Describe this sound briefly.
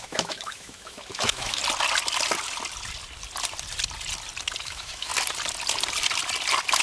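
Water splashing and trickling, with scattered sharp knocks.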